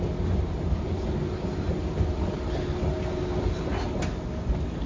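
Thyssenkrupp inclined moving walkway running, a steady low rumble with a faint hum. A sharp click comes about four seconds in.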